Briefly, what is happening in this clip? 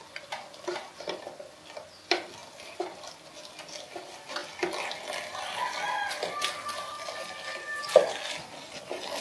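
Cooking utensils clinking, knocking and scraping against pots and pans in irregular strokes.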